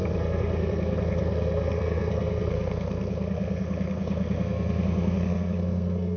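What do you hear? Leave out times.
Chevrolet Silverado 5.3-litre V8 with a Corsa Sport cat-back exhaust, heard at the tailpipes.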